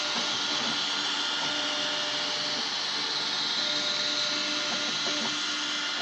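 3D printer printing: its stepper motors sing in steady tones that stop and start as the print head makes short moves, over an even hiss.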